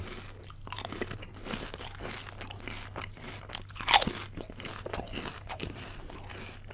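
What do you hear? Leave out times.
Potato chips being chewed close to the microphone.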